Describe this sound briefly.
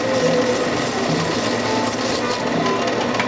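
Belt sander running steadily, its abrasive belt rasping against a knife held to it as the knife is ground and shaped.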